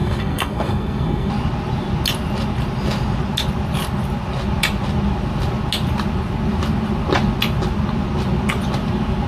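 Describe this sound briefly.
Close-up eating of firm mango slices: scattered sharp crunches and mouth clicks from biting and chewing, over a steady low hum.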